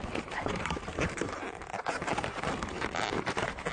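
Latex 260 modelling balloons being handled and twisted: scattered rubbing squeaks and small clicks, with two sharper clicks about a second in.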